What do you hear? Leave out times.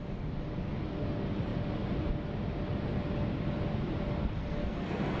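Steady, loud noise of a running snack pellet extrusion production line.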